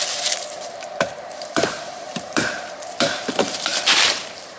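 Benchmade Leuku 202 knife blade chopping into a piece of beech wood: several sharp, irregularly spaced wooden strikes, with a few short scraping swishes between them.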